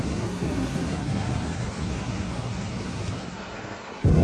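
Heavy rain with a deep, continuous thunder rumble. It eases slightly, then suddenly becomes much louder near the end.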